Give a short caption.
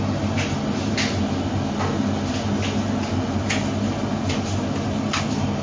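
Covered pans of sauce simmering on a gas stove.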